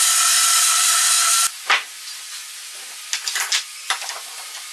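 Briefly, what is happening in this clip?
Power tools working wood in turn.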